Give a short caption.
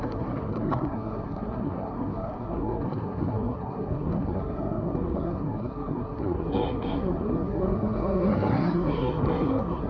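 Riding noise from a moving Yamaha Ray ZR scooter, heard from a camera mounted on the scooter.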